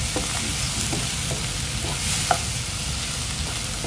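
Onion, cauliflower and eggplant sizzling in hot oil in a non-stick wok as a wooden spatula stirs them, with scattered light taps and scrapes of the spatula against the pan.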